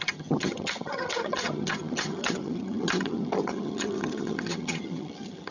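Kitchen knife slicing an eggplant on a cutting board: a run of sharp, uneven clicks, about three a second, as the blade cuts through and strikes the board.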